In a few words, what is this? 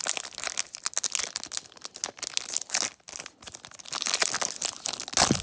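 card pack wrapper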